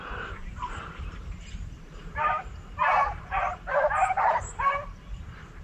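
Rabbit hounds giving tongue as they run a rabbit's track: a string of short barks and bays, bunched together between about two and four and a half seconds in.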